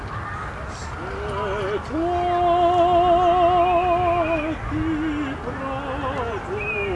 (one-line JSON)
{"title": "Tempelhofer Feld, Berlin, Deutschland - sonic places performance", "date": "2012-08-18 15:30:00", "description": "performance during the Berlin sonic places event: Tempeltofu, by Tomomi Adachi, composition for voices, vuvuzelas, bicycles and trombones.\n(Sony PCM D50)", "latitude": "52.48", "longitude": "13.41", "altitude": "44", "timezone": "Europe/Berlin"}